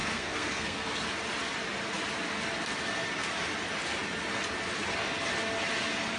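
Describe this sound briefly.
Fully automatic horizontal hydraulic baler running: a steady, dense mechanical noise with a hydraulic pump hum.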